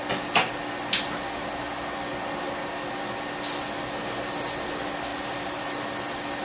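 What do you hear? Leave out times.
Light, intermittent scraping of a thin metal dental hand instrument against the walls of an access cavity in a plastic typodont tooth, smoothing the walls and clearing wax, over a steady background hum.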